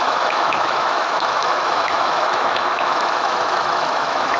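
Grated beetroot, carrot and onion frying in vegetable oil in a pan: a steady sizzle with scattered small pops.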